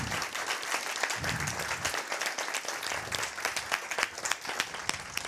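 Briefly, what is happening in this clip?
Audience applauding.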